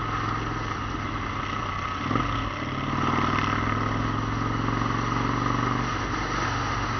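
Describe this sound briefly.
Motorcycle engine running under way.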